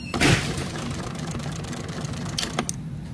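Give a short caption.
Brother B875 twin-needle industrial lockstitch machine: scattered sharp clicks as the small lever beside the split needle bar is worked by hand over a low steady hum.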